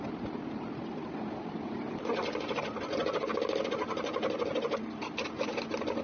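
Steel kitchen containers rattling and clinking as cream is worked into homemade butter, a steady clatter that grows louder with many small metal clinks about two seconds in.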